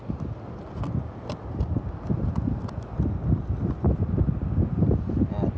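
A knife cutting through the rubbery bell of a dead cannonball jellyfish on a plastic cooler lid: irregular low thumps and scrapes, with a sharp knock at the start. Wind buffets the microphone throughout.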